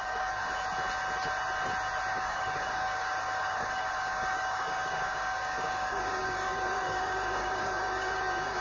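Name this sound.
recording noise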